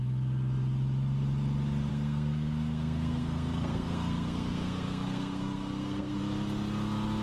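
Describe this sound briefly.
Pontiac Fiero race car's engine heard from inside the stripped cockpit, running hard around a racetrack.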